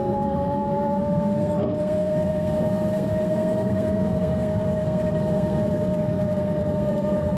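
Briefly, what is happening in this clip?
CYC Photon mid-drive e-bike motor whining under power.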